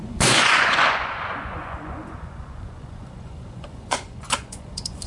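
A single shot from a CZ 452 .22 rimfire bolt-action rifle, a sharp crack about half a second in with a long fading echo. A few seconds later a quick run of sharp metallic clicks as the bolt is worked to eject the spent case and chamber the next round.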